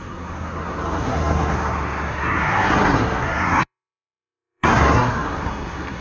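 A Chevrolet HHR passing close by on asphalt: its tyre and engine noise swells as it approaches and fades as it goes away. At its loudest the sound drops out completely for about a second.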